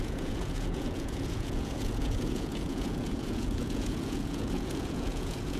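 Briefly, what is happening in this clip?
Steady road and tyre noise inside a Subaru driving on a wet highway, with a low engine hum.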